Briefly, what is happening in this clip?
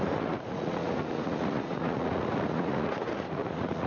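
Motorcycle engine running steadily under way, mixed with wind noise on the microphone.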